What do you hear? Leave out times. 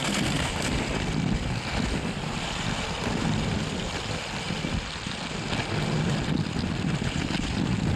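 Wind buffeting the microphone over the rolling rumble of inline skate wheels (Revolver 80mm urethane) on rough asphalt, rising and falling with each stride.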